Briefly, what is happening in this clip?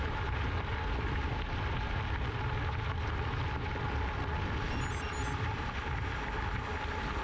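Wind rushing over the microphone of a moving bicycle, with the crunch and rumble of tyres rolling on a gravel road and a steady hum underneath.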